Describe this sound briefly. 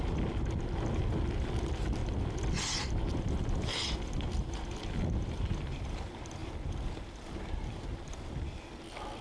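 Mountain bike ridden along a dirt trail, heard from a chest-mounted camera: wind buffeting the microphone and tyres rolling over the ground, with scattered clicks and rattles from the bike.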